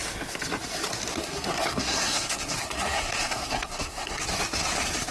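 Hands rubbing and pressing on car floor carpet and a plastic kick-plate trim panel while tucking a cable behind them: scratchy rustling with scattered small clicks, the sharpest about two, three and four seconds in.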